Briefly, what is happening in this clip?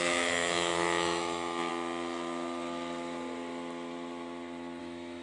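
Large-scale radio-controlled Piper J-3 Cub model's engine and propeller running at full throttle through the takeoff run and climb-out: a steady buzzing drone that slowly fades as the plane climbs away.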